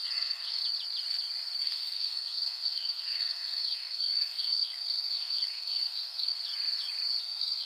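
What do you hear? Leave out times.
Insects trilling steadily at a high pitch, with birds calling over them in many quick, short falling chirps.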